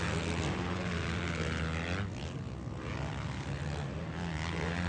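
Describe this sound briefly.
Several motocross bikes racing on a dirt track, their engines revving up and down in pitch as the riders work through turns and jumps.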